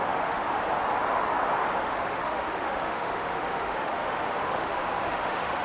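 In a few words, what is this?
street traffic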